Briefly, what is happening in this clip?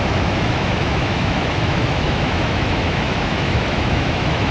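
Steady rush of Victoria Falls' falling water, an even, continuous noise.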